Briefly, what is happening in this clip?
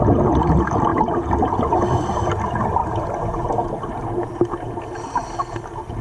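Scuba divers' regulators underwater.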